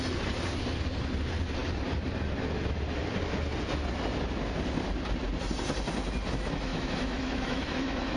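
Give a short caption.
Freight cars of a long CN mixed freight train rolling steadily past close by: steel wheels running on the rails with a clickety-clack over the rail joints.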